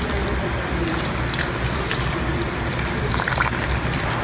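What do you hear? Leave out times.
A thin stream of liquid poured into a large stainless steel pot of soup, trickling and splashing steadily onto the broth.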